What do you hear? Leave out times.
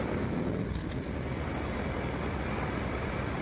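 Motorcycle engines running steadily at a crawl, a continuous low engine note from the bikes in slow traffic.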